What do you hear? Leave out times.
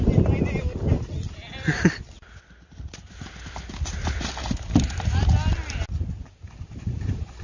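A cantering horse's hoofbeats on grass, with wind rumbling on the microphone and brief bits of voice.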